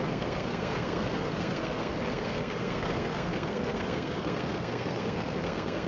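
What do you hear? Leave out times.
A motorcycle cruising at a steady speed: an even drone of its engine mixed with rushing wind, with no revving or gear changes.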